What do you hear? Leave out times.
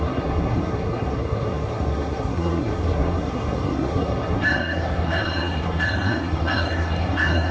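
Passenger train running close by.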